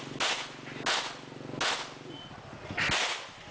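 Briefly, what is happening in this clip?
Handgun shots fired in strings: about twenty sharp reports, some single and some in quick runs of two to four.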